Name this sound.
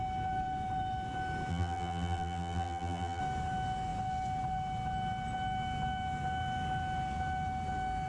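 level crossing alarm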